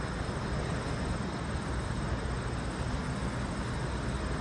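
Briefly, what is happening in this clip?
Steady low rumble and hiss of a Seoul Metro Line 1 rheostatic-control electric train running away into the distance, heard faintly amid outdoor background noise.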